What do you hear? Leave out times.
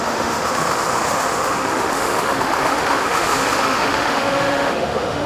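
Diesel farm tractors driving slowly past one after another, their engines running at low revs with a steady hum. The sound grows a little louder as a tractor nears.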